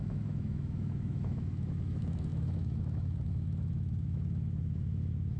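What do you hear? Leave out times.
Harley-Davidson motorcycle's V-twin engine running steadily at road speed.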